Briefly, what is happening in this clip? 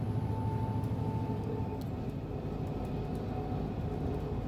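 Cabin sound of a New Flyer D60LF articulated diesel bus cruising at highway speed: a steady engine drone under road and tyre noise.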